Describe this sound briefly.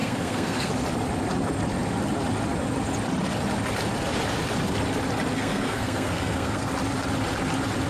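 Steady hum and wash of a river boat on the water, with wind on the microphone. A few short, sharp sounds stand out over it.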